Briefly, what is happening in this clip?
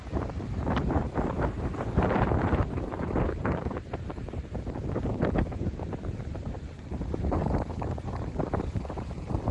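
Wind buffeting the microphone in uneven gusts, over the continuous wash of heavy surf breaking.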